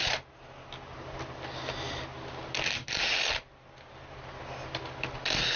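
A ratchet wrench loosening the 10 mm bolts on an engine's valve cover, clicking. There are short louder bursts near the start, about three seconds in and near the end, with quieter clicking between them.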